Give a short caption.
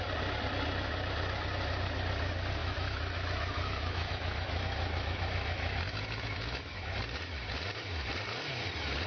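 Honda Nighthawk 750's air-cooled inline-four idling steadily at about 1,200 rpm in neutral, heard close to its chrome muffler, warming up after a cold start.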